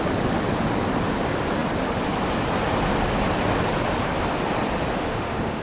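Ocean surf washing onto the shore: a steady rushing of waves that starts to fade out near the end.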